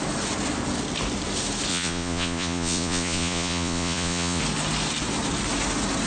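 Soft crinkling and rustling of plastic food-service gloves and flatbread as a çiğ köfte wrap is rolled, a few faint clicks over a steady background hum.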